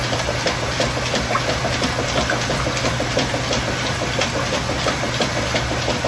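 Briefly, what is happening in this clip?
Kenmore Ultra Fabric Care top-load washing machine running steadily.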